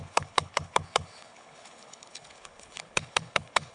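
Wooden mallet tapping a wooden wedge into a saw cut in the top of a log to split it: quick light knocks, about five a second. They stop for nearly two seconds, then another run of knocks follows.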